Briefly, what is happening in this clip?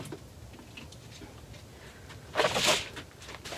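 Paint tubes and materials being handled on a work table.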